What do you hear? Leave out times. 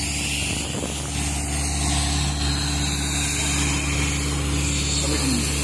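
Air compressor engine running steadily under the hiss of a compressed-air hose blowing dust and grit off the stone road base.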